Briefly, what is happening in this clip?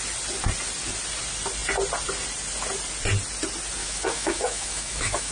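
Ginger-garlic paste and curry leaves sizzling steadily in hot oil in a stainless steel kadai. A spoon stirring scrapes and taps against the pan.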